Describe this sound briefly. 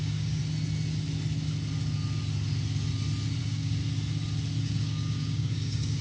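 New Holland CX8080 combine harvester running steadily while harvesting barley. Its engine and threshing gear make a deep, even drone that holds constant throughout.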